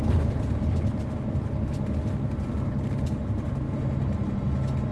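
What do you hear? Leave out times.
On-board sound of a 2007 MCI D4500CL coach's Caterpillar C13 ACERT diesel engine running under way, heard from inside the bus.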